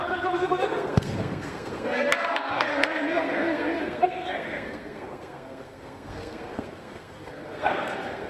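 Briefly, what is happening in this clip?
Players' voices shouting and calling during an indoor five-a-side football match in a large hall, with several sharp thuds of the ball being kicked.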